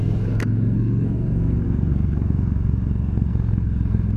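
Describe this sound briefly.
Yamaha V-Star 1300's V-twin engine running steadily under way, heard from the rider's seat.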